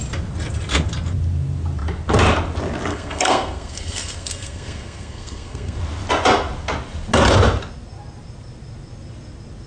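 A series of four knocks and clunks, a second or so apart in two pairs, the last and loudest about seven seconds in. After it the low background rumble drops away, leaving a faint steady high tone.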